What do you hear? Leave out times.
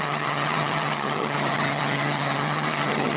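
Aérospatiale SA341G Gazelle helicopter's Turbomeca Astazou turboshaft running on the ground with rotors turning, a steady turbine whine over an even rush, held at a constant pitch while it waits to take off.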